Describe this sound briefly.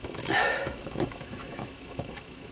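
Small flathead screwdriver scraping and picking at the plastic case and corner screw of an Xbox power supply brick: scattered faint scratches and ticks.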